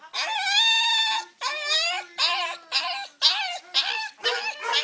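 Small short-haired dog howling and whining in high-pitched cries: one long held cry about a second long near the start, then five or six shorter ones that waver up and down in pitch.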